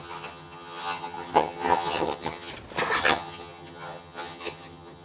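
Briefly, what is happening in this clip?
Hands fiddling with a new GoPro Max 360 camera: scattered small plastic clicks and soft rustles as it is handled and its parts pressed and tried.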